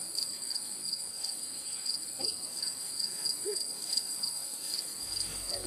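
Steady high chorus of field insects such as crickets or katydids, with a regular pulse about three times a second.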